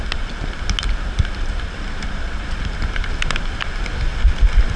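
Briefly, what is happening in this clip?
Wind rumbling on the microphone over water sloshing and splashing as the camera moves through knee-deep floodwater, with scattered sharp ticks throughout.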